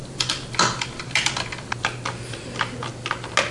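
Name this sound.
screwdriver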